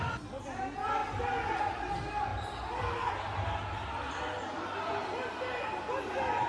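A basketball bouncing on a hardwood gym floor during play, over the steady chatter of a crowd of voices.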